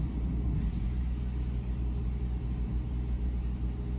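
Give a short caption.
A car driving on a wet road, heard from inside the cabin: steady engine hum and tyre noise.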